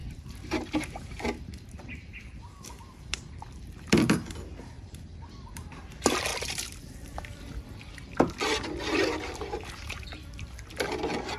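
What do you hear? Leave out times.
Cooking in a large aluminium pot of soup: a metal ladle stirring and clinking against the pot, with liquid splashing and sloshing.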